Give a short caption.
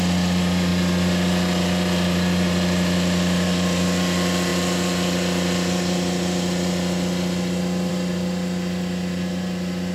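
Ditch Witch SK600 stand-on mini skid steer's engine running steadily under load while the machine drives and pushes dirt with its bucket.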